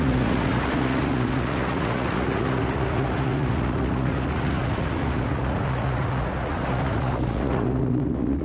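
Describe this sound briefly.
Small single-engine plane's engine and propeller droning steadily, heard from inside the cabin.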